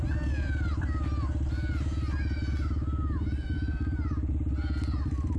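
Motorcycle engines idling and running at low speed with a steady, rapid low pulse. A series of short high calls, each falling in pitch, sounds over the engines.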